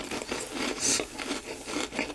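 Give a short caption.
A person biting and chewing chunks of humidifier frost: continuous dense crunching and crackling.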